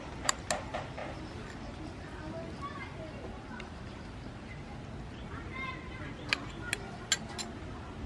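A metal spoon clinking against a ceramic bowl as tamarind sauce is scraped out into the soup pot: two sharp taps about half a second in, then a quick run of four taps near the end.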